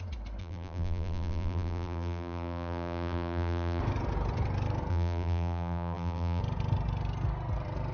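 Petrol push lawn mower's small engine running steadily, with an even low pulsing.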